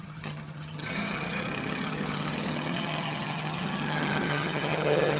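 Small van engine running as the van drives along, fading in about half a second in and growing a little louder, with a slight rise in pitch near the end.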